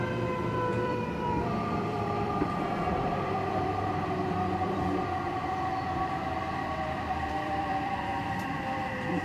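Odakyu 3000 series electric train running, its totally enclosed traction motors and Mitsubishi IGBT VVVF inverter whining in several tones that slowly fall in pitch as the train slows, over a low rumble.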